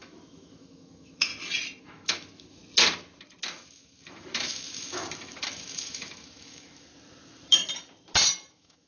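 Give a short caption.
A flat spatula scraping and tapping on a hot tawa griddle as a masala dosa is folded over its potato filling, over a light sizzle of the dosa cooking. The scrapes and clinks come at irregular intervals.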